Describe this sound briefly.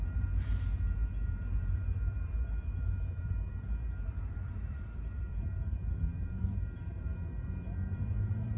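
Grade-crossing warning bell ringing steadily over the low rumble of a train.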